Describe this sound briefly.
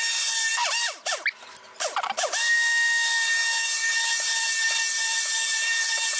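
Stick blender motor whining at high speed as it mixes cold-process soap batter, which is thickening toward trace.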